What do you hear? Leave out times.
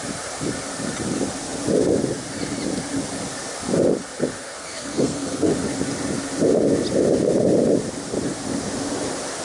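Wind gusting on an outdoor microphone: irregular low rumbling buffets come and go over a steady hiss, with a few faint bird chirps.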